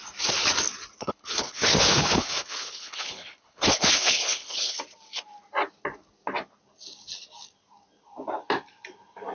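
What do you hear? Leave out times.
Close-miked eating of stewed pig trotters.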